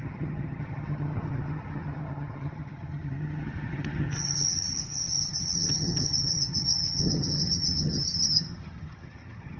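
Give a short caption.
Car rolling slowly with a low engine and road rumble.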